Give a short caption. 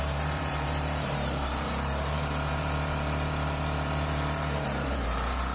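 Tata Ace Mega's two-cylinder turbo-diesel engine running and being revved.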